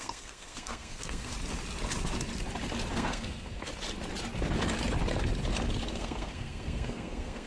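Mountain bike rattling and clattering over a rough dirt trail, with irregular knocks and a low rumble that is loudest about five seconds in.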